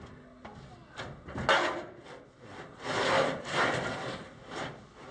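Homemade lumber mill's wood-and-steel gantry being pushed along its track by hand, scraping and rubbing in a few bursts, the longest a little past halfway. The scraping is where the gantry catches on a part below it, a rub the builder means to cure by shimming it up with washers.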